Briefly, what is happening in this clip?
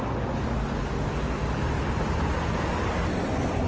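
City street traffic: steady road noise of passing cars and buses.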